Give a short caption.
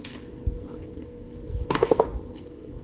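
A rigid cardboard gift box being handled and its lid pushed down over it: a few soft knocks and rubs.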